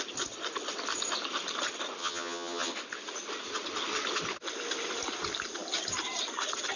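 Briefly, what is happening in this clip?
Wet chewing and lip-smacking close to the microphone as mouthfuls of rice and curry are eaten by hand, a dense run of squelches and clicks.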